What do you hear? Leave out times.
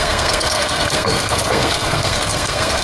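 Chopped onion, pepper and garlic sizzling in oil in a stainless steel pan.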